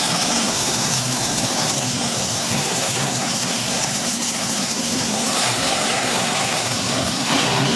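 Brutus monster truck's engine running loudly at low revs as the truck creeps across the floor. It is revved up near the end as the truck climbs onto the crushed cars.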